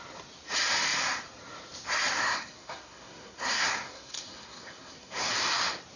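Puffs of breath blown through a straw onto wet acrylic pour paint, pushing the paint across the ornament: four main breathy hisses about a second and a half apart, with a few fainter ones between.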